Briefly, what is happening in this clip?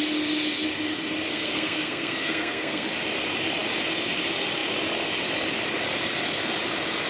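Single-engine turbine helicopter running on the ground.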